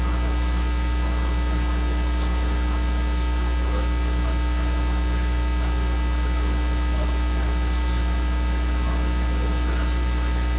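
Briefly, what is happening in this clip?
Steady electrical mains hum on the audio feed, a low buzz with a row of even overtones and faint hiss, unchanging throughout.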